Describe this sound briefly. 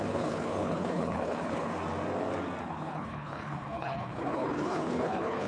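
Engines of speedway sidecar racing outfits running hard around a dirt oval, their pitch falling and rising again as the riders shut off and get back on the throttle.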